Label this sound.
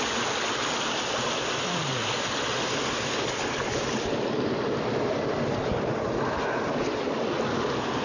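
stream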